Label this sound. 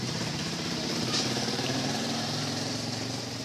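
engine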